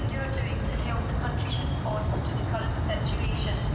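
Station public-address announcement over a steady low rumble as a TransPennine Express Class 397 Nova 2 electric train runs slowly in along the platform.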